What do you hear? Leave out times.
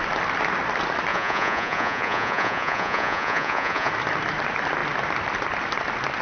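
A large audience applauding steadily, a dense, continuous clapping that keeps an even level throughout, as the orchestra takes its bows.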